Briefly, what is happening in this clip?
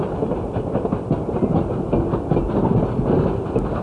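Steam locomotive hauling a passenger train past, a quick uneven clatter of wheels and running gear over the rails.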